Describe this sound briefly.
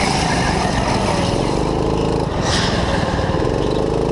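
Go-kart engine running under the driver.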